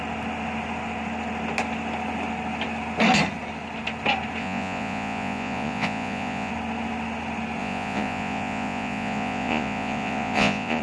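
Heavy diesel machinery running steadily with a constant hum. A few sharp knocks sound over it, the loudest about three seconds in and another near the end.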